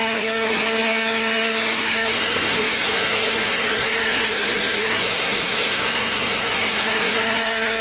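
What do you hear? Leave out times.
Small hydraulic cardboard baler's power pack, an electric motor driving the hydraulic pump, running steadily: a constant hum with a whine held at one pitch.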